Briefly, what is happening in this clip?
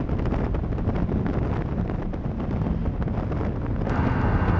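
Hot rod 1933 Ford roadster's engine running as it drives, heavily buffeted by wind on the microphone.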